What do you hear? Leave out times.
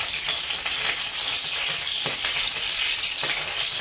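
Fish frying in a little oil in a frying pan: a steady sizzle with a light crackle, and a few faint taps.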